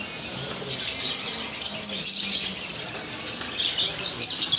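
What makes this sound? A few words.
birds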